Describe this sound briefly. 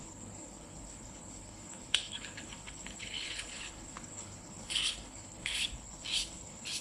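Scattered clicks, taps and rustles of hands handling an aluminium flashlight, its tail cap and its plastic packaging, over a steady high-pitched insect chirring, like crickets.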